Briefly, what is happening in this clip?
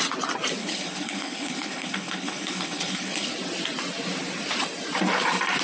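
Scattered light clicks and taps of small plastic remote controls and LED signal units being handled and pressed on a tabletop.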